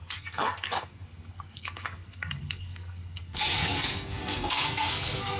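A piglet slurping milk from a steel bowl: an irregular run of wet clicks and smacks. About two-thirds of the way through this cuts to a louder, rough, noisy stretch with knocks.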